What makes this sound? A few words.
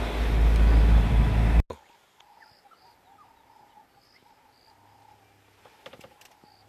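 vehicle engine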